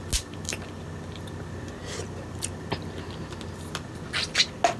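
Close-miked mukbang eating sounds: one sharp click shortly after the start, then a few quiet wet mouth smacks and a click near the end as fingers are licked clean of seafood-boil seasoning.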